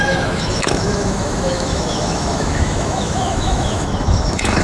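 Outdoor ambience: faint chirps of small birds over a steady low background noise, with two sharp clicks, one about a second in and one near the end.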